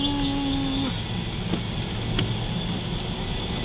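Truck driving on a wet road, heard from inside the cab: a steady low rumble from the engine and road. A held, slightly falling note sounds over it for about the first second.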